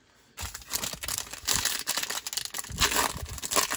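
Foil trading-card pack wrapper crinkling and crackling as it is handled and torn open, starting about half a second in.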